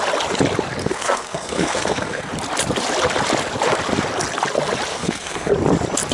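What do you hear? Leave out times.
Wind buffeting the microphone over choppy lake water that laps and splashes against an inflatable packraft's tubes, with scattered small splashes and knocks.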